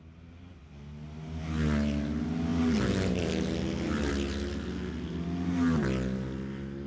Jacksons Ln, Scarborough, UK - Gold Cup 2020 ...
Gold Cup 2020 ... Twins qualifying ... Memorial Out... dpa 4060s to Zoom H5 ...
11 September 2020